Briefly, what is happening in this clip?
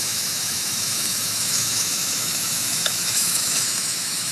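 Heavy rain falling steadily: a dense hiss with scattered sharp drips.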